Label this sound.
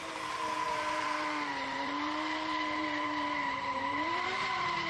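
drift car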